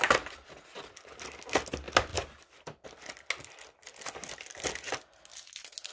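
Cardboard Celebrations advent calendar being handled and one of its doors torn open: irregular tearing, crinkling and rustling.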